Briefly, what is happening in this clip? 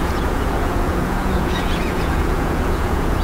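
Steady rush of wind and river water.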